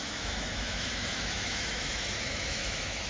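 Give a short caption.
Tram running.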